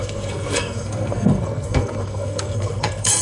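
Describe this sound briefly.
Thick mutton karahi gravy simmering and bubbling in a large aluminium pot as a silicone spatula stirs through it, with scattered knocks of the spatula against the pot.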